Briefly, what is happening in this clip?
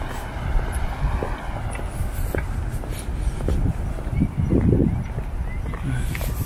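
A motor vehicle driving past on the road.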